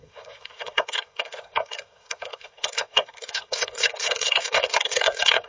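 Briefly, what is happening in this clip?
Metal windscreen-wiper linkage arm clicking and rattling lightly as it is handled and worked on its pivot, which turns in a brass bushing.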